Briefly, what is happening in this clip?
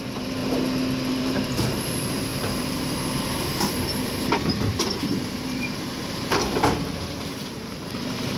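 Side-loading garbage truck's automated arm lifting and emptying a wheelie bin: a steady engine and hydraulic whine with a few clanks of the bin against the arm and hopper.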